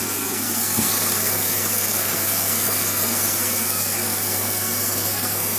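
Candy front-loading washing machine at the start of its wash cycle: a steady low hum with a faint hiss, and a single knock about a second in.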